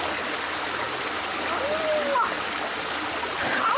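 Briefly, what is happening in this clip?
Steady rush of a rocky mountain stream running over stones.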